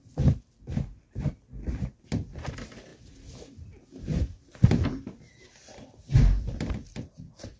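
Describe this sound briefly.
Clothing rustling as it is handled and pulled from a dresser drawer, with many irregular soft thumps and knocks close to the microphone.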